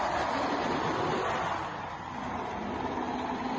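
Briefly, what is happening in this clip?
Diesel engine of an International ProStar day-cab tractor running as the truck pulls away across gravel.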